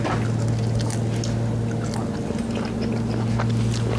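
A person biting into and chewing a crispy air-fried chicken wing, with scattered crunching clicks and a sharp crunch near the end, over a steady low hum.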